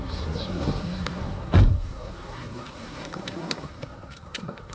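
Toyota Crown S150's driver's door pulled shut with one heavy, deep thud about two seconds in. After it the outside noise is muffled, with a few small clicks.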